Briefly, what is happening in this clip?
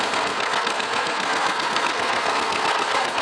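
John Deere 60 tractor's two-cylinder engine running steadily while driving, with a rapid, even exhaust beat.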